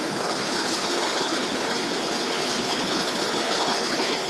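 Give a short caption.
Drum floor sander running steadily on hardwood, its motor and dust-collection fan giving a loud, even noise with no letup.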